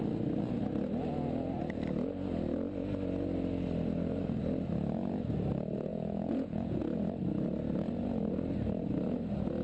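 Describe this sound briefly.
KTM 350 XC-F single-cylinder four-stroke dirt bike engine revving up and down constantly as it is ridden hard offroad, heard from a helmet-mounted camera, dull and muffled.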